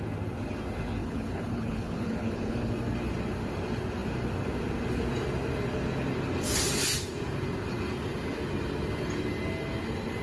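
Taiwan Railways E200-class electric locomotive moving slowly past with its train of express coaches: a steady rumble and hum of the locomotive and wheels on the rails. About six and a half seconds in there is a short, loud hiss of released air.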